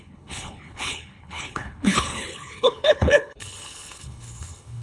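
A person laughing hard: wheezy breaths about twice a second, then louder voiced laughs that stop suddenly near the middle. A faint low hum follows.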